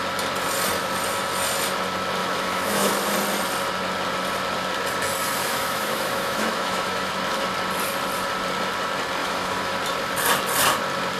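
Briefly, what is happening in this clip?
Hand-held turning chisel cutting a wooden spindle on a wood lathe.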